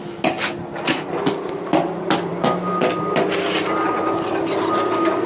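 Shoes stomped and knocked on a concrete patio to shake off mud: about ten sharp knocks, roughly two a second. The knocking stops a little past halfway, leaving a steady low background.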